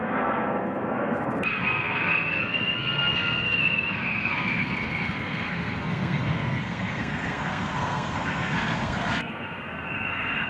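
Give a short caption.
F-35A Lightning II fighter jets' engines running as they fly in and come down to land: a steady jet roar with a high whine that slides slowly down in pitch.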